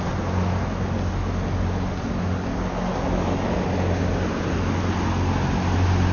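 A steady mechanical hum with a constant low-pitched drone under a noisy wash, swelling slightly near the end.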